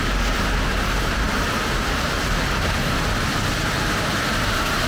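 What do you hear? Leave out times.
Heavy rain falling in a steady hiss, with road traffic in it.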